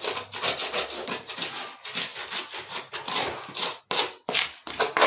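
Flat wooden stick scraping the dirty bottom tray of a bird cage in repeated rasping strokes, two or three a second, loudest near the end.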